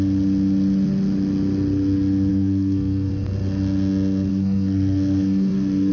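Cabin of a de Havilland Canada Twin Otter on approach: the steady drone of its Pratt & Whitney PT6A turboprop engines and propellers, with a slow throb about once a second.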